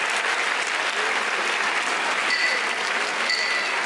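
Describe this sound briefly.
Crowd of spectators applauding steadily.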